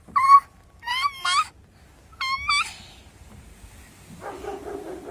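A toddler's short, high-pitched squeals of delight, each rising in pitch, about five in the first three seconds, followed by softer, lower voice sounds near the end.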